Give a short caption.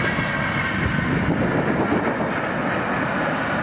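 Tu-160 bomber jet noise, first a steady hissing roar inside the cockpit in flight with a thin high whistle, changing abruptly at each cut.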